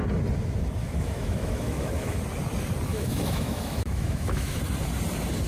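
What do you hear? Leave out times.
Strong wind buffeting the microphone over heavy surf, as storm waves break against the hull of a grounded cargo ship and the concrete breakwater blocks.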